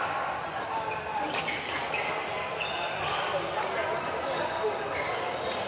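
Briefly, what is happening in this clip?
Badminton rackets striking shuttlecocks and players' shoes on the court, irregular sharp hits over a background of voices, echoing in a large hall.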